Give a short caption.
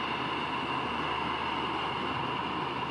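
Airbus A330-300 airliner's General Electric CF6-80E1 jet engines on landing approach: a steady roar with whining fan tones as the aircraft flies past and away toward touchdown.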